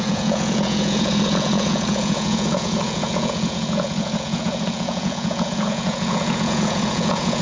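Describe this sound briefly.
Freshly rebuilt Mercury 3.3 hp two-stroke outboard pull-started with the choke on.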